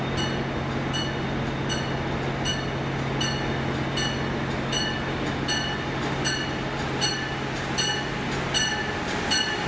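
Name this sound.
train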